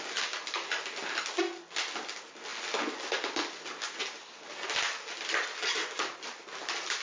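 A 260 latex modelling balloon squeaking and rubbing as it is wrapped around and twisted by hand: a dense run of short squeaks and crackles, with a few brief higher squeaks.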